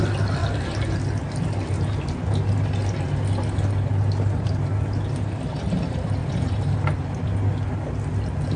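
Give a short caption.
Water sloshing, dripping and squelching as a raw lung is squeezed and rinsed in water in a stainless steel sink, over a steady low hum.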